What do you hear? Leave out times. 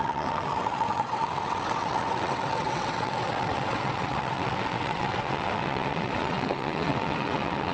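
Class 31 diesel locomotive's English Electric engine running as it approaches and passes.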